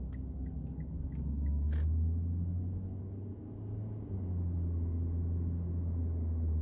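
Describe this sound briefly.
Engine and road noise inside the cabin of a 2006 Mazda 3 2.0 L on the move.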